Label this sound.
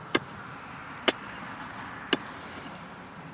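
pickaxe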